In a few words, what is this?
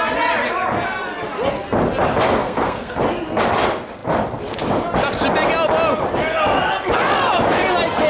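wrestling ring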